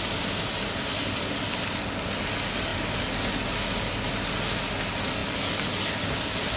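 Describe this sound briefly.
Beef mince patty sizzling steadily in a hot non-stick frying pan as it is pressed flat.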